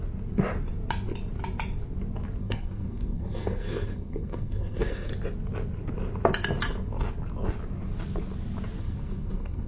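Metal spoon clinking and scraping against a glass salad bowl in a series of short, scattered clicks, mixed with close-miked chewing and mouth sounds.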